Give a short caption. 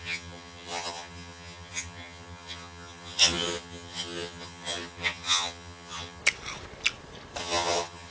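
Close-miked crunching and chewing of O!Gamja potato snack sticks: irregular sharp, crisp bites and crackles with softer chewing between them.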